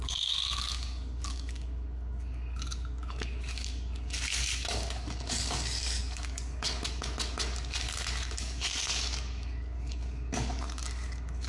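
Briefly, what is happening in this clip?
Hands handling small sugar-coated chocolate candies and plastic candy containers: irregular clicks, rattles and crinkles.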